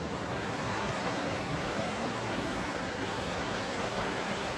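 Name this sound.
water wave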